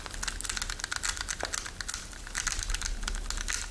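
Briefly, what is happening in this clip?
Plastic cling film crinkling and rustling under gloved fingers and a tissue.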